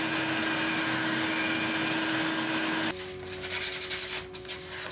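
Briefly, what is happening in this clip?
Benchtop bandsaw running with a steady hum while it cuts a piece of G-10 fiberglass.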